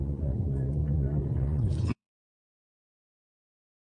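Low, steady outdoor background rumble that cuts off abruptly to dead silence about two seconds in.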